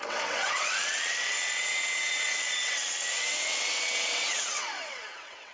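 Miter saw motor spinning up to a steady high whine, cutting a blade-width slot into stacked pine plywood boards, then winding down with a falling whine after it is switched off.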